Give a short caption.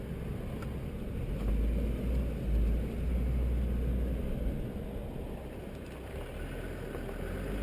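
Land Rover running at low speed on a rough dirt track, its engine and the drive over ruts and stones blending into a steady low rumble.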